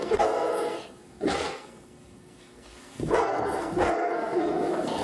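Large black-and-tan dog barking at a person dressed as Santa Claus: a volley of barks, a single bark, a short pause, then a longer run of barks near the end.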